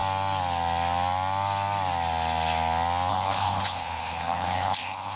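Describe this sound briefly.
Ryu backpack brush cutter's engine running at high speed while cutting tall, thick grass.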